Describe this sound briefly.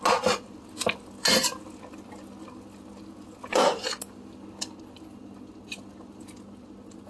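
Metal utensils clanking and scraping against a stainless steel pot as pieces of chicken are turned over in it.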